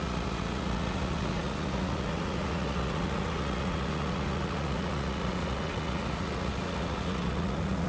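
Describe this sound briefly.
Allis-Chalmers D14's four-cylinder gas engine idling steadily.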